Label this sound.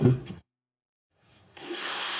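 chainsaw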